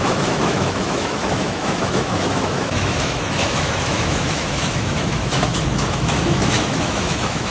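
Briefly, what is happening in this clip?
Heavy hail falling: a dense, steady clatter of hailstones striking paving and ground.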